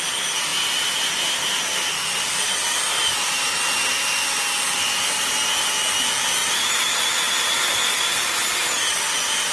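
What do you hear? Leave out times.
Makita 18 V cordless drill spinning a wire brush against a perch, scraping off its scales.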